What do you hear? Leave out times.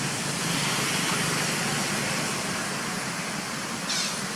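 Steady outdoor background noise, an even rumble and hiss with no distinct call or event.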